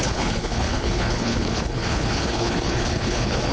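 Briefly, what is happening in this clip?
Sport motorcycle engine running under way from the rider's seat, with wind rushing past.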